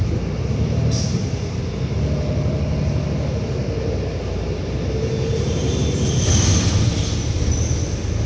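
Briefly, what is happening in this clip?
Interior running noise of a New Flyer Xcelsior XD40 diesel city bus under way: a steady low engine and road rumble with some rattling.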